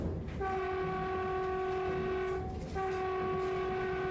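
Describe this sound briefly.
X'Trapolis Modular electric train running, heard from inside the carriage: a steady rumble of wheels on rail under a sustained whining tone of several notes.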